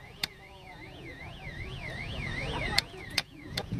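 A hammer knocking on wooden poles, a handful of sharp blows with the loudest about three seconds in. Under the blows, a siren-like warbling tone rises and falls about three times a second and stops about three seconds in.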